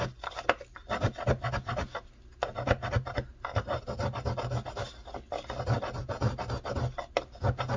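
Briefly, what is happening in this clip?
Chalk pastel stick rubbed hard against a round metal mesh pastel sharpener, a rapid, continuous run of gritty scraping strokes as the stick is ground to a point.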